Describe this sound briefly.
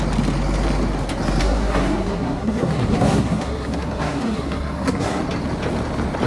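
Shantui crawler bulldozer's diesel engine running hard as it tows a heavy tank, a steady low drone.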